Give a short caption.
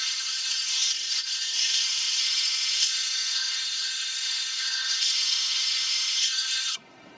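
Milling machine taking a cut on the block.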